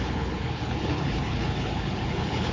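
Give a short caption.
The supercharged V8 of a Chevrolet Silverado, fitted with a new cam and an LT4 blower, idling steadily. It is running without its proper tune yet.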